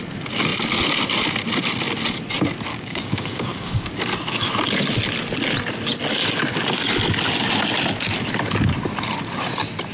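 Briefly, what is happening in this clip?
Rustling and scattered sharp clicks and knocks as a man moves among pineapple plants and handles the fruit.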